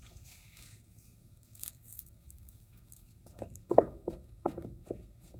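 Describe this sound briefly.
Silicone spatula stirring and folding a sticky flour-and-water yeast dough in a ceramic bowl: soft squelches and scrapes.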